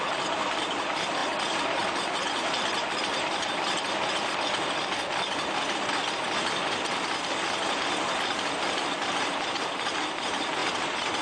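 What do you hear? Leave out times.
Excavator-mounted hydraulic breaker hammering into brick masonry: a loud, rapid, unbroken pounding, with the excavator's engine running beneath it.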